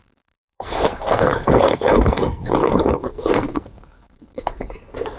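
Monkey crunching and chewing food it has been handed, in several short bursts after a second of silence, with fainter clicks near the end.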